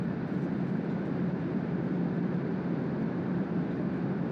Sound effects > Vehicles
Spanish High Speed Train (AVE) running at 300 km/h (186,41 mph) entering and exiting a couple of tunnels on a trip between Madrid and Valencia. Recorded with the Tascam PCM Recorder app on an Iphone 5, no further processing. Geolocation is aprox.